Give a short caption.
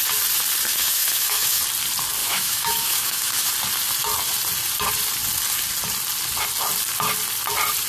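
Fresh curry leaves, coriander and chillies dropped into hot ghee, sizzling loudly at once as the tempering for curd rice fries.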